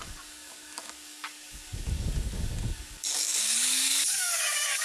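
A sharp knock, then handling and rustling as a sanding disc is fitted onto an angle grinder's spindle. From about three seconds in, a steady hiss starts, with a short rising tone and then warbling chirp-like tones.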